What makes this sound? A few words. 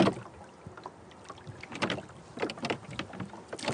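rowboat oars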